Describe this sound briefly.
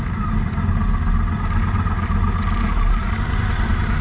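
Motorcycle engines running steadily at a slow cruising pace, heard from a bike on the move.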